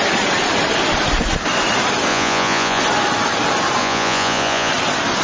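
Steady rush of falling and cascading water from a waterfall and the stream running over rocks. A brief low thump comes about one and a half seconds in.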